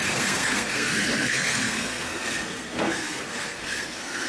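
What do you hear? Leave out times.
1/32-scale slot car (a Shelby Daytona Coupe body on a heavy chassis) running laps on a routed track, its small electric motor whining along with the tyre and guide noise.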